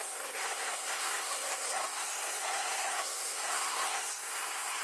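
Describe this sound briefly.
DeWalt jobsite table saw running steadily while ripping a length of timber along the grain, the blade under load as the board is pushed through.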